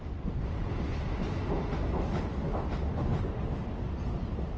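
Electric suburban train running at speed, heard from the open doorway: a steady rumble with its wheels clattering over rail joints.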